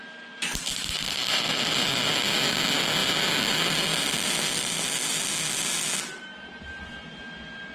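Lincoln Easy-MIG 140 MIG welder arc on its second-highest heat setting, filling worn bolt holes in steel plate. It stutters on with a few sharp snaps about half a second in, then crackles steadily for about five and a half seconds and cuts off abruptly when the trigger is released.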